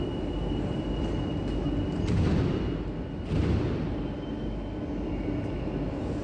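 Madrid Metro train at the platform. A steady high door-warning beep sounds, then the sliding doors shut with a loud bang about two seconds in and a second bang about a second later, over the train's steady low hum.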